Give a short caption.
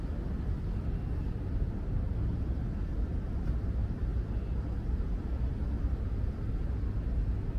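Steady low rumbling outdoor noise with a hiss over it, without any clear single event.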